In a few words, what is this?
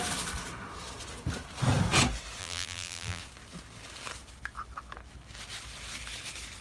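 wood lathe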